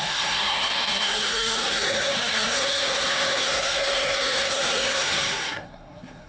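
Electric drill running while drilling holes in a PC case's front panel. Its motor whine climbs in pitch, steps up about one and a half seconds in, then winds down and stops about five seconds in.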